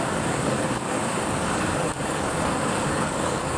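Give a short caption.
Heavy rain falling steadily, with a stream of runoff water pouring off the roof above and splashing onto corrugated roof sheeting below.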